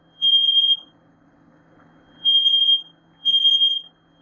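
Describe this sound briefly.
X-Sense SC01 combination smoke and CO alarm sounding its smoke alarm.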